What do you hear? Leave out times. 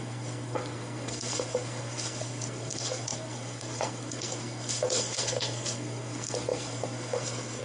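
Kittens at play on a hard wood-look floor: scattered light taps, patters and scuffles as their paws and claws pounce on a wand toy, irregular and coming in small clusters. A faint steady hum runs underneath.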